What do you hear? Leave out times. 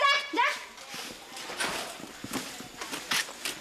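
Snatches of voices, a child's among them.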